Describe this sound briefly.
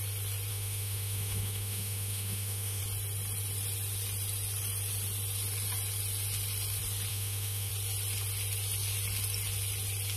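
Clams in their shells sizzling steadily on a hot pan as their juices steam off, with a steady low hum underneath.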